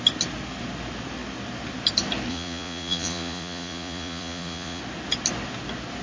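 Computer mouse button clicks: four short pairs of sharp clicks a second or two apart, over faint room hiss.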